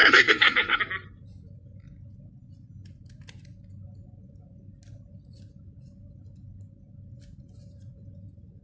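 A short rasping rattle of rapid clicks, about ten a second, lasting about a second and starting about half a second in, from plastic packaging being handled. Otherwise only a few faint handling ticks over a low room hum.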